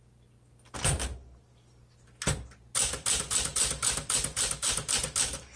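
1969 Smith Corona Classic 12 manual typewriter being typed on: two single key strikes about one and two and a half seconds in, then a quick even run of keystrokes, about six a second, through the last three seconds.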